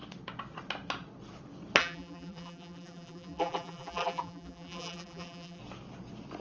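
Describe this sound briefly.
Gloved hands working a stiff bolt on an office chair, turning it little by little against threadlocker on its threads. Irregular small clicks, scrapes and rustles of glove, metal and plastic, a few sharper clicks standing out, over a faint steady hum.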